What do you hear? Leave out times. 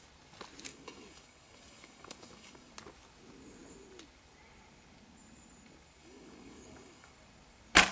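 One arrow shot from a traditional bow.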